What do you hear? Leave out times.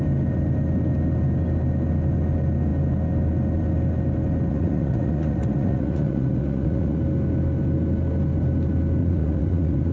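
Boeing 737 cabin noise during the climb after takeoff: a steady, loud deep rumble from the jet engines and rushing air, with a constant hum on top.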